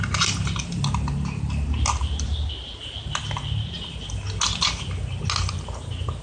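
Scattered small clicks and crinkles from a roll of adhesive tape and a pair of scissors being handled, over a low steady hum.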